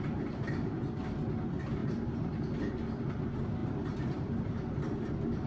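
ZiggyDoo Ferris Cat Wheel spinning under a running cat: a steady low rumble with faint regular clicking as the wheel turns.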